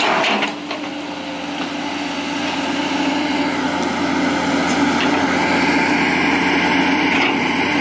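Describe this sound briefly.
Komatsu PC200 hydraulic excavator's diesel engine running steadily under working load as the boom and bucket move through garbage.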